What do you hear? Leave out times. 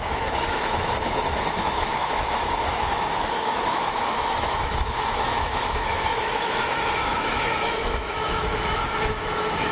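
Container wagons of a long intermodal freight train running past at speed: a steady noise of wagon wheels on the rails.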